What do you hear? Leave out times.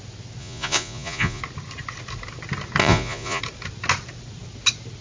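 Irregular small metallic clicks and taps as screws are driven by hand with a screwdriver into the sheet-metal chassis of a BMW CD53 car CD player.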